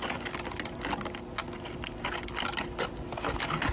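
Clear plastic packaging insert clicking and crackling as a diecast model car and its accessory bag are pressed back into it: a run of irregular light clicks.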